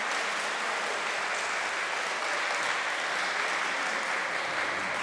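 Steady applause, many hands clapping at once.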